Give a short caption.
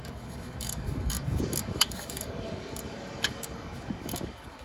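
Socket ratchet clicking in short spells as brake caliper bolts are run down and tightened, over a steady low rumble.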